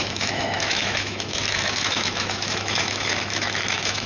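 Baking paper crinkling and rustling as it is folded and tucked around a fish parcel, a steady run of small crackles.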